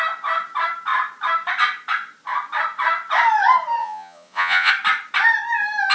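Children imitating turkey gobbles with their voices: a quick run of short, high gobbling calls, about six a second, then longer calls that slide down in pitch.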